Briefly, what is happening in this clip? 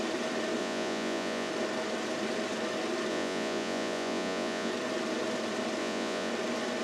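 Film projector running: a steady mechanical whir with a constant hum tone, unchanging throughout, the sound of silent home-movie film being played back.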